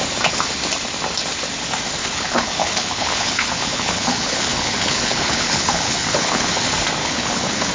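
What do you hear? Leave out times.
Thin slices of beef sizzling on a tabletop electric grill plate: a steady crackling hiss. A few sharp clicks of chopsticks come through it.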